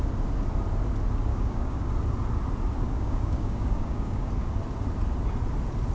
Vermont, Austin, TX - Snow
Snow Day
Recorded with Lom Usi and Sound Devices 633